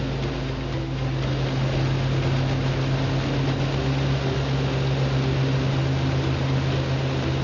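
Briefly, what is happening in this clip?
Portable air compressor's engine idling steadily at about 1300 rpm, running unloaded with no air demand, a steady low hum.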